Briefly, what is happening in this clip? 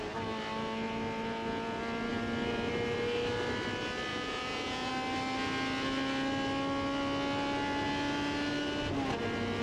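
Honda CRX race car's four-cylinder engine at racing speed.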